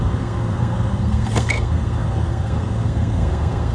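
Steady low hum of a motor vehicle engine idling nearby, with a brief scrape about one and a half seconds in.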